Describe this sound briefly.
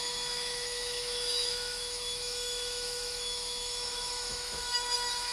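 Trim router with a 1/4-inch upcut spiral bit running at speed while it routes a slot along the edge of a wooden panel: a steady high motor whine.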